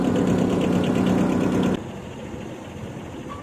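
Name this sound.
tractor engine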